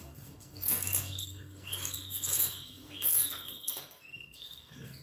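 Small birds chirping repeatedly in short calls, mixed with several sharp clinks and rustles, the loudest about half a second in.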